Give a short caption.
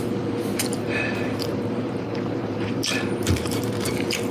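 A man chewing a mouthful of rice and fried fish.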